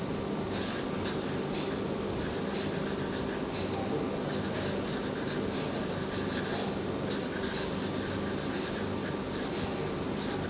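Felt-tip marker writing on paper: faint scratching strokes in short quick runs, with brief gaps between words, over a faint steady low hum.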